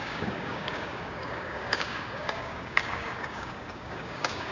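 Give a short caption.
Ice hockey practice: pucks cracking off sticks and boards, about half a dozen sharp impacts ringing out in a near-empty arena.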